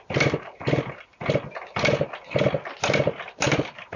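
Honda MB5's 63cc big-bore two-stroke engine running unevenly, firing in short regular bursts about twice a second instead of holding a steady idle. The owner guesses this is too rich a mixture from the 108 main jet.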